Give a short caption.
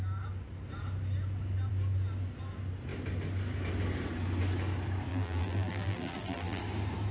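A D19E diesel-electric locomotive hauling a passenger train through a level crossing: a low engine drone as the locomotive comes through.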